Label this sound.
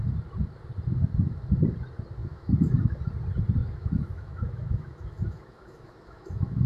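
rumble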